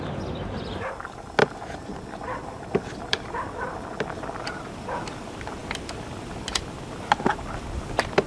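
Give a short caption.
Scattered, irregular wooden knocks and clicks as a wooden stool is handled and repaired.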